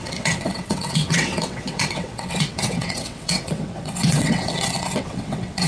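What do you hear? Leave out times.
Light, irregular metal clicks and taps as the lid and latch clamps of a stainless steel electric grinder are handled and adjusted, about a dozen in all.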